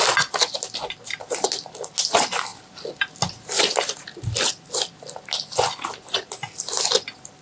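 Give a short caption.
Hands kneading and squeezing a thick lump of glitter- and clay-filled slime, giving rapid, irregular sticky crackles and clicks.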